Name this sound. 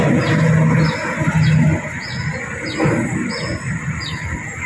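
animal call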